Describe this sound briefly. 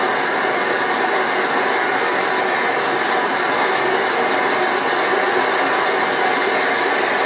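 Gas-fired melting furnace running at full fire to melt sterling silver: a loud, steady rush of burner flame with faint steady tones in it, unchanging throughout.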